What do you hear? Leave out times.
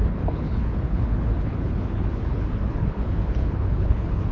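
Steady city street background noise, mostly a low rumble of traffic, with no voices.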